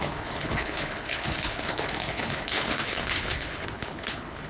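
Handheld butane kitchen torch hissing steadily as its flame sears thin slices of marbled wagyu beef, with the fat crackling and spitting in quick, irregular pops, most densely in the middle. The crackling is the fat melting almost instantly under the flame.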